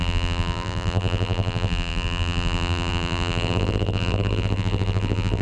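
Royal Enfield single-cylinder motorcycle engine running at low speed, a steady rapid beat of exhaust pulses as the bike is eased over a rocky, muddy road.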